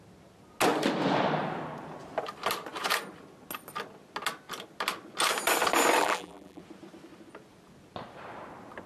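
A 6.5mm Carcano M38 short rifle fires one shot, which rings out and dies away over about two seconds. Then comes a string of sharp metallic clicks and clacks as its bolt is worked to eject the case and chamber the next round. Near the end there is a much fainter bang with a short echo.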